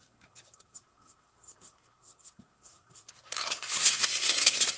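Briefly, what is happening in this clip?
Parchment paper being torn and crinkled while it is pressed into a round metal cake pan, in two long spells of rustling with scattered small paper clicks between.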